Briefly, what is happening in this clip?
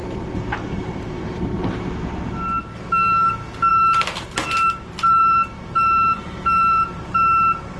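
Truck engine running at a steady low rumble.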